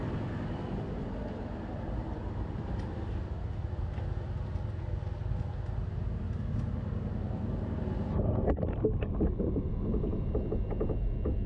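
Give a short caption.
Outdoor ambience and camera handling noise.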